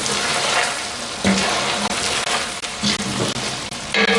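A wooden spatula stirs and scrapes through hot, dry minced chicken keema in a white enamelled cast-iron pot, and the mince sizzles. About four seconds in there is one sharp knock with a short ring after it.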